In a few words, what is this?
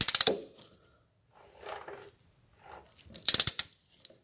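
ratchet wrench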